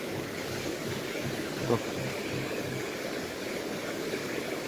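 Shallow river running over rocks, a steady rushing flow, with a single short knock about two seconds in.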